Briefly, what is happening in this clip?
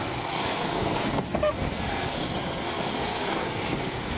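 Wind buffeting the microphone over rushing water from the hull and wake of a Mini Transat sailboat sailing fast: a loud, steady rush.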